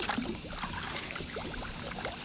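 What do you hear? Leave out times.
Kayak paddle strokes: the blades dipping and splashing in the water one after another, with drips and water noise between, and a few sharp knocks standing out.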